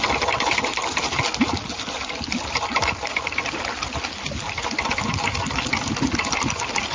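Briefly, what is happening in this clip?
Plastic-bottle windmill, a homemade rat and bird scarer, spinning on a bent metal rod and rattling with rapid, uneven clicks and knocks.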